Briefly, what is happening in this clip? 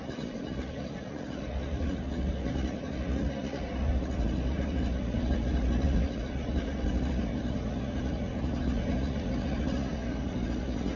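A heavy machine's engine running steadily through the demolition of a garage. Four sharp bangs of the structure being broken ring out over it.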